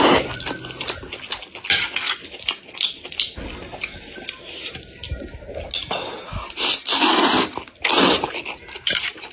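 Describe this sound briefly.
Close-miked eating of spicy fried noodles.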